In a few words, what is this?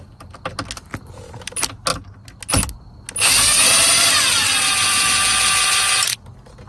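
cordless drill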